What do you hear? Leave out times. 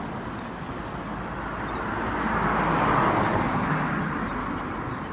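Road traffic: cars passing on the street, a rushing noise that swells and fades.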